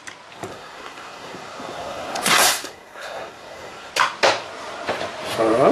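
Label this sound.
nail gun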